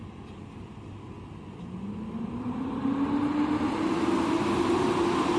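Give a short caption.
Polish EP08 and EP07 electric locomotives pulling a passenger train away from the platform.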